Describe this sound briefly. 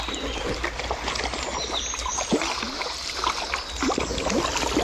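Shallow stream water running, with irregular splashes and clicking handling noises while a caught trout is brought in and handled at the water.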